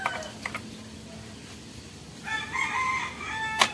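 A rooster crowing once, a call of about a second and a half starting about two and a half seconds in, with a few light clicks at the start and a sharp click near the end.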